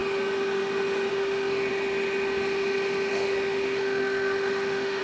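Steady motor hum with one constant tone over a rushing hiss.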